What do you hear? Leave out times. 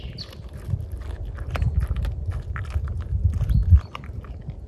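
A puppy playing on grass: scuffling and mouthing sounds over a low rumble.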